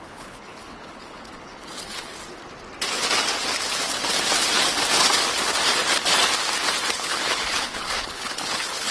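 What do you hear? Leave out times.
Aluminium foil crinkling as it is wrapped and squeezed by hand around meat.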